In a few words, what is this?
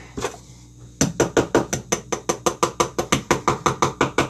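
bath bomb mold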